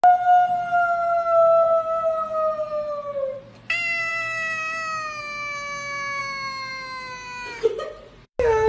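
A cat meowing in two long, drawn-out calls of three to four seconds each, the pitch sliding slowly down through each. After a break near the end come a few short meows that swoop up and down in pitch.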